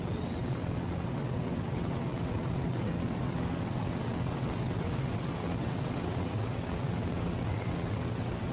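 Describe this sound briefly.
A steady, unbroken high-pitched trill from a chorus of insects such as crickets.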